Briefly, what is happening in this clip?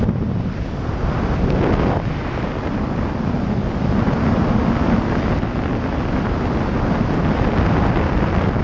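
Wind rushing and buffeting over the camera microphone of a motorcycle riding at road speed, with road and engine noise underneath.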